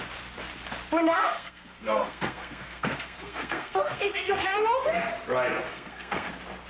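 People's voices in short bursts of speech.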